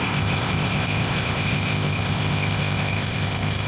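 Fire truck engine running steadily close by: an even, deep hum with a hiss above it.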